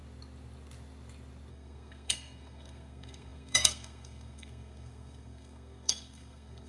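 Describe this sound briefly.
Metal spoon clinking and scraping against a ceramic plate while scooping pasta.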